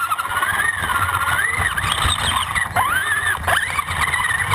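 Electric motor and gear drivetrain of an Axial AX10 RC rock crawler whining, the pitch sweeping up and down with each touch of the throttle, over a rumble and knocks from the chassis and tyres working over rock. Heard close up from a camera bolted to the truck's frame.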